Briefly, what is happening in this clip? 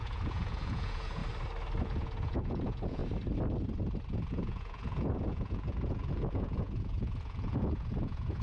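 Massey Ferguson 35's three-cylinder diesel engine running steadily while pulling a two-furrow mounted plough through the ground.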